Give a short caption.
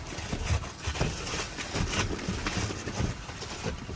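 Roof tear-off work: irregular knocking and scraping from roofers prying up old shingles, over a steady low engine-like rumble.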